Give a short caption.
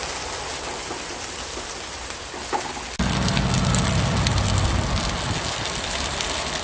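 Zucchini and cheese fritters sizzling in a frying pan as portions of batter are laid in, with a few light ticks and knocks.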